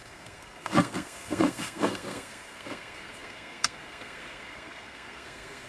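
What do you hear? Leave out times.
Small camp stove gear being handled and screwed onto a gas canister.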